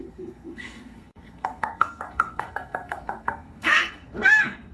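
A puppy yipping in a quick run of short, high-pitched yips, about six a second, followed by a single longer yelp that rises and falls in pitch.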